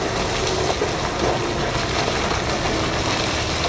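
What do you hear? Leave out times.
Rock pouring off the raised bed of a giant mining haul truck as it tips its load: a steady rushing noise of sliding rock over a low rumble.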